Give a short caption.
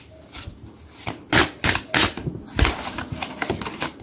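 Tarot cards being handled and laid down: irregular light snaps, taps and rustles.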